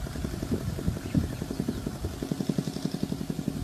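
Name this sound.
vehicle engine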